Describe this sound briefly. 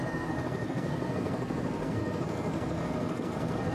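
A helicopter heard from inside its cabin: the rotor beats in a rapid, steady chop over a constant engine whine, held at an even level as the aircraft flies in low to land.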